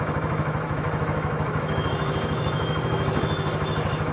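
Hero Honda Glamour's single-cylinder four-stroke engine running steadily at a low, even speed, turning the wheel at about 20 km/h. A faint high whine sounds over it through the middle.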